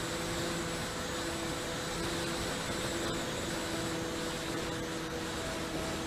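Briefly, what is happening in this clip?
Electric motors and propellers of an E-flite Convergence VTOL model plane whining steadily in forward flight, heard from a camera on the airframe.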